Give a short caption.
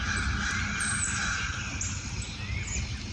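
Male wild turkeys (gobblers) gobbling, faint, in several separate bouts: the spring breeding-season call of the toms.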